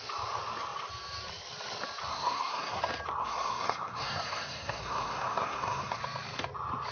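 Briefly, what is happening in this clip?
Electric drive motor and gearbox of an RC dump truck whining in stop-start spurts as it drives over dirt.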